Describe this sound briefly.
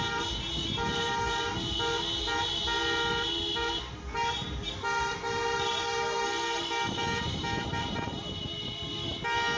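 Many car horns honking at once in celebration, several steady tones at different pitches overlapping and sounding on and off without pause, over the running of car engines and tyre noise.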